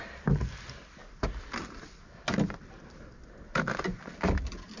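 Footsteps in ski boots on wooden stairs and a wooden deck: about five unevenly spaced knocks.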